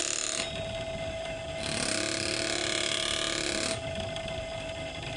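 A card held against the teeth of a spinning 60-tooth sprocket on a U-joint drive shaft demonstration rig buzzing at a steady, unchanging pitch: the drive shaft is turning at constant speed with no U-joint operating angle. The buzz stops just after the start and sounds again for about two seconds from about two seconds in, over the faint steady hum of the constant-speed electric motor.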